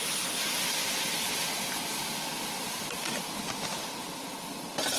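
Cold milk sizzling as it is poured into a hot butter-and-flour roux in a steel pot on a propane camp stove; the hiss is loudest as the pour begins and fades slowly. A few light clicks come about three seconds in, and a short loud clatter near the end.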